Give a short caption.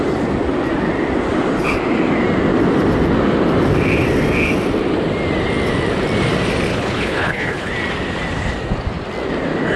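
Ocean surf breaking and washing over rocks, mixed with wind buffeting the microphone, as a steady rushing noise.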